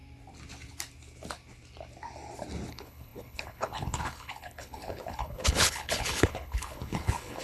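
A dog chewing and crunching a treat at close range, with irregular crunches and clicks, the loudest about five and a half seconds in.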